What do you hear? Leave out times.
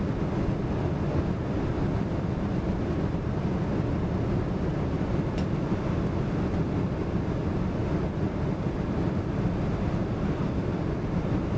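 Steady low roar of an airliner cabin in flight, jet engine and airflow noise.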